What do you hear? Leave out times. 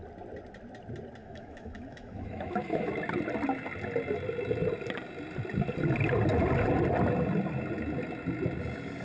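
Underwater sound of a scuba diver breathing through a regulator.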